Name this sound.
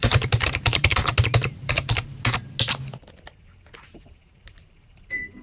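air conditioner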